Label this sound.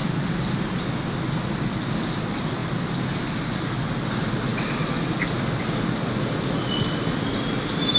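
outdoor ambience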